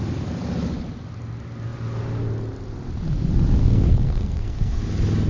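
A procession of large cruiser and touring motorcycles riding past one after another, their engines running with a low pitched sound. It gets louder from about two and a half seconds in as the next bikes draw near.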